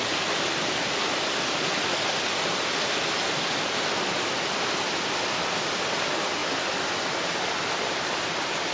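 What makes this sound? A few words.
waterfall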